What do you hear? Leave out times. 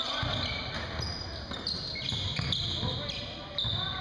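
Basketball being dribbled on a hardwood gym floor, with sneakers squeaking in short high chirps as players cut, and players' voices calling out over the play.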